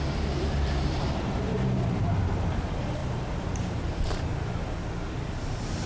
Sur les hauteur de Mons (BE) entre Sainte Waudru et le beffro, vers 1h du matin, psté sur un bac public.
Glasgow, Glasgow City, UK, 7 September 2014, 01:30